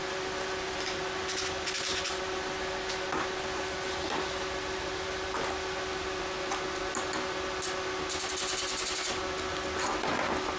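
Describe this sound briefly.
Pine frame strips knocking and scraping on a plastic folding table while a cordless drill briefly drives screws to join the frame corners, over a steady hum.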